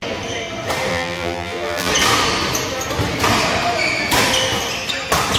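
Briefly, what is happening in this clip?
Badminton rally.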